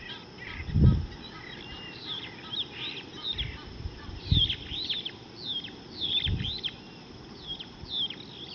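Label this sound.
bird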